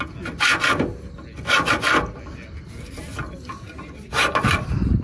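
Rasping scrape of a camper trailer ladder's telescopic legs being slid and worked by hand, in three short bursts about half a second in, one and a half seconds in and near the end.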